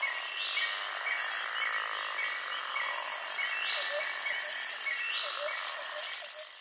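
Chorus of insects and frogs: a steady high trill under short calls that repeat about every half second. It starts abruptly and fades out near the end.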